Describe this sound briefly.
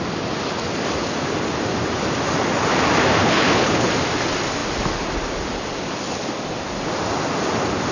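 Sea surf breaking and washing up a sandy beach among rocks.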